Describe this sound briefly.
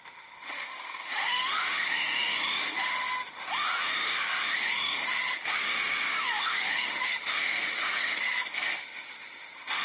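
Thunder Tiger EMTA electric RC monster truck heard from a camera riding on it: the motor and drivetrain whine rising and falling in pitch as the throttle is worked. Long loud full-throttle runs alternate with quieter stretches of coasting and short bursts.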